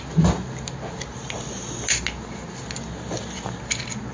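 Small hard-plastic parts of a wind-up toy train clicking and knocking as the shell is pressed onto the chassis: a few sharp clicks and a soft bump, the loudest click about two seconds in.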